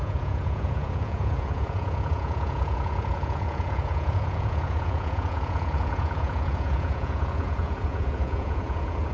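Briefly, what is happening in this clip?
The Mack MP8 inline-six diesel of a Mack Granite dump truck idling steadily, a low, even rumble.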